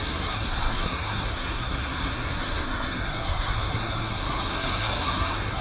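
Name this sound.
tractor engine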